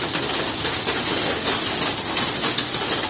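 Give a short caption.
Heavy rain falling on a large roof, a steady dense hiss heard inside a big hall.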